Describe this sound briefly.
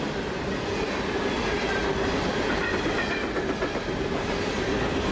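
Loaded coal train cars rolling past close by: a steady rumble with the rhythmic clickety-clack of wheels over the rail joints, swelling and easing slowly, and faint high wheel squeals now and then.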